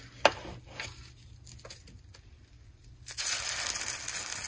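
A few light clicks, then hot oil in a frying pan starts to sizzle about three seconds in, where egg-battered potato fritters (torreznos) are frying.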